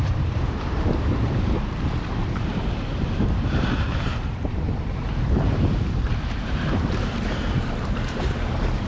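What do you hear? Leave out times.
Strong wind buffeting the microphone over choppy water lapping and splashing against the breakwater rocks.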